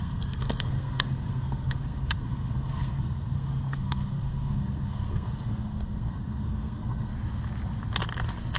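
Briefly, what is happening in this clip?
Trek Domane road bike riding along a road: steady tyre and wind noise.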